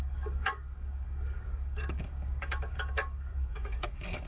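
A spanner clinking on a brake caliper's bleed nipple: a scattered series of light metal clicks and ticks over a steady low hum.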